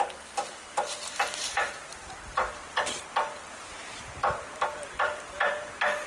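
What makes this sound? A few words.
knocking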